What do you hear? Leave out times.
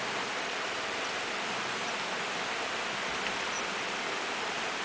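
Steady rush of water from a shallow, rocky river.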